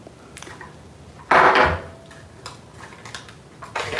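Hard plastic stamping tools handled on a craft desk: one sharp knock about one and a half seconds in, with a few faint clicks and rustles around it.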